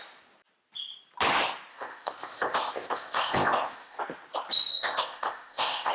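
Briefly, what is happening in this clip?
Table tennis rally: quick clicks of the ball off the rackets and table, with shoes squeaking on the sports hall floor.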